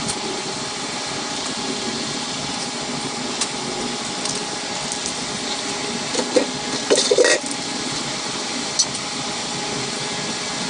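Steady hiss of an aerosol spray-paint can coating a steel skid plate, with a few short clicks and knocks about six and a half seconds in.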